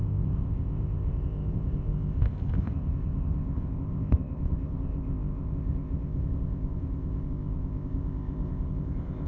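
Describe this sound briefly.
Car driving along a road: a steady low rumble of engine and tyres, with a few faint clicks.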